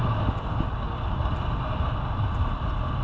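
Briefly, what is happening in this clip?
Wind rushing over the microphone, mixed with tyre and road noise from a bicycle rolling along a paved road.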